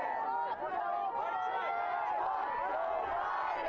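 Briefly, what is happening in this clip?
Large crowd of protesters shouting, many voices overlapping loudly and without a break.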